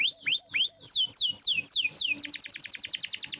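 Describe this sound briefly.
Small songbird singing.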